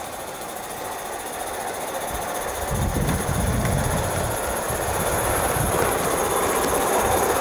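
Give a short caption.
A live-steam model steam locomotive running with a train of cars on a garden railway track.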